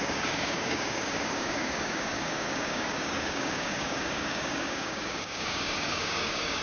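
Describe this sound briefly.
Waterfall and stream water rushing steadily, its tone shifting a few times.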